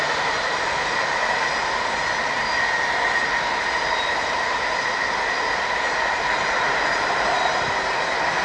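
Steady rumble of a train running on a nearby railway line, with a faint high whine held through it.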